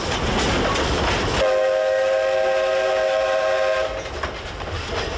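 Narrow-gauge steam locomotive hissing steam, then its steam whistle blowing a steady chord for about two and a half seconds, starting about one and a half seconds in, followed by fainter running noise that fades away.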